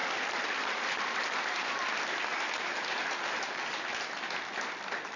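A crowd applauding, a dense patter of many hands clapping that begins to die away near the end.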